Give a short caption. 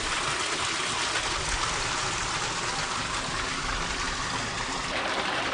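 Small woodland stream trickling and splashing over rocks through a narrow rock channel, a steady rush of water.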